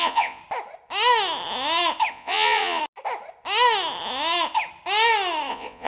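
An infant crying: a run of wails that each rise and fall in pitch, starting a moment in and coming about once a second, with a lower, more drawn-out wail near the end.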